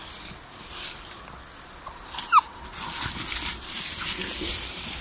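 Beauceron puppy giving one brief, high-pitched whimper near the middle of a quiet stretch.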